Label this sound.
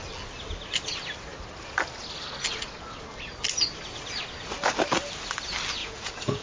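snips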